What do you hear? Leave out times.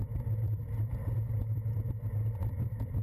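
Loud, steady rumble of a bicycle riding over wet pavement, heard through a camera mounted on the handlebars, which picks up road vibration and tyre noise.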